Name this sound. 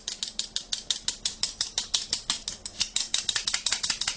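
spoons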